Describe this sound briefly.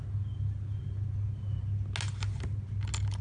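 Metal rings clicking as a silver-set turquoise ring is picked out of a ring display box and held against another.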